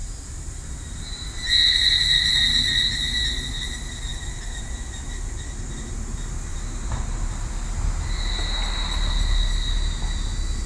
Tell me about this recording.
Summer noon, Close to the road in the woods, Insects acoustic rhythm contrast roadside traffic noise, Binaural recordings